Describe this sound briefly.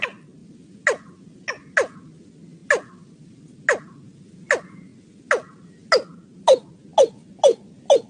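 Watercock (Gallicrex cinerea) calling.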